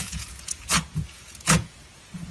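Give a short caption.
Metallic green slime being squished, folded and kneaded by hand into white clay, giving rapid, irregular clicks and pops.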